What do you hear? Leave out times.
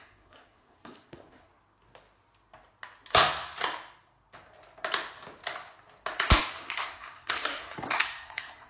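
Hard plastic toy remote-control car being pressed and stamped on by stiletto heels: irregular clicks, knocks and creaks of the plastic body, mixed with heel taps on wooden floorboards.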